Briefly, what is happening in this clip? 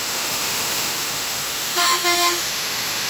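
Heavy rain pouring with a steady hiss.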